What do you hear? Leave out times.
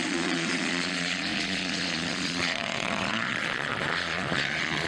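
Motocross dirt bike engines revving hard and easing off again and again as the bikes race around the track. The pitch keeps climbing and falling as the riders accelerate and shift.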